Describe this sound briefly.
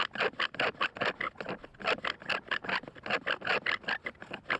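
Bow drill for friction fire: the wooden spindle rubbing in the hearth board as the bow is sawn rapidly back and forth, a fast, even rhythm of strokes, smoking as it heats the hearth toward an ember.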